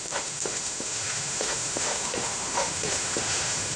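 Minced garlic sizzling in hot oil in a frying pan while a wooden spatula stirs it, with small irregular ticks and scrapes from the spatula over a steady sizzle.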